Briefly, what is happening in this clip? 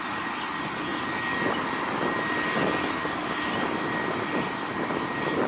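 Firefighting hose nozzles spraying water onto a burning fuel fire: a loud, continuous rushing roar that swells and dips irregularly, with a faint, high, steady whine through most of it.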